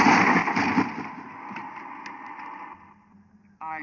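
A vehicle's rushing noise, loud at first and then fading away over about three seconds.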